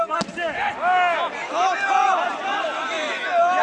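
Open-air shouting from players and spectators at a football match, loud and continuous from about a second in. A sharp thud about half a second in is a football being kicked, and a second short knock comes near the end.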